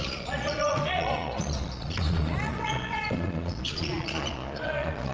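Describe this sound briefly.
Basketball being dribbled on a hardwood gym floor during play, with players' voices calling out across the court.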